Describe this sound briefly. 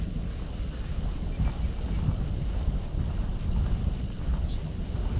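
Wind buffeting the microphone: a steady, unsettled low rumble.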